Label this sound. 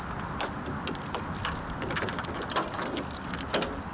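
keys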